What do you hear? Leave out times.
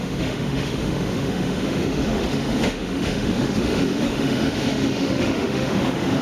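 An SNCF Intercités train of Corail passenger coaches rolling past along the platform: a loud, steady rumble of steel wheels on the rails, with faint irregular knocks.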